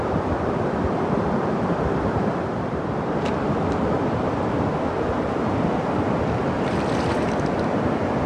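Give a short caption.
Steady rushing of a shallow river flowing over rock ledges and small falls, with a few faint clicks.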